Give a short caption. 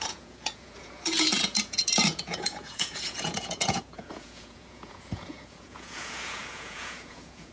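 A jar and its lid being handled.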